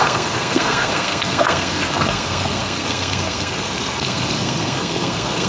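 Swimming-pool water sloshing and splashing as a person swims through it, with a couple of small splashes about one and a half seconds in, then a steady wash of moving water.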